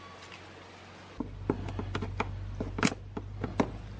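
Hands working the plastic air cleaner box and its hold-down clips: a quick run of sharp plastic clicks and knocks, about a dozen in under three seconds, starting about one and a half seconds in. A low steady hum comes in with them.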